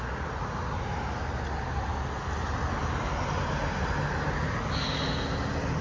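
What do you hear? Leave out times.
Road traffic: cars passing through an intersection one after another, tyre and engine noise swelling and fading over a low steady hum.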